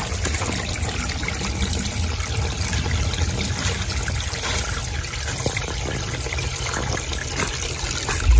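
Shallow creek water trickling faintly through and over a small stacked-rock dam. A soft low thump comes near the end.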